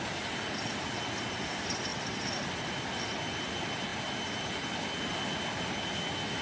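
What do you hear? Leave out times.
Steady rushing of a swollen, muddy river in flood, with a faint steady high tone held above it.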